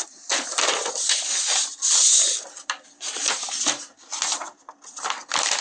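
White wrapping paper and a cardboard mailer box rustling and crinkling as the paper is pulled off a pair of paperback books, in irregular handling noises with a longer rustle about one and a half seconds in.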